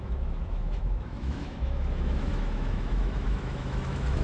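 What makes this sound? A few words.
car engine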